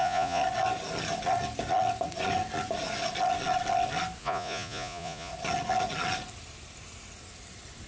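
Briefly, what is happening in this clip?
Wooden spoon stirring and scraping curry powder and garlic through sizzling hot oil in a nonstick wok, with a steady tone running under the strokes: the curry powder being toasted ('burned') in the oil.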